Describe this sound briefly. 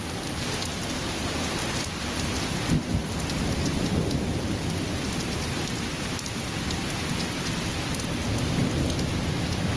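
Thunder rumbling over steady rain.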